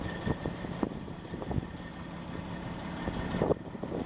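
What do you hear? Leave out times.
Freightliner Columbia semi-truck's diesel engine idling with a steady hum, under an uneven rushing noise that swells and fades.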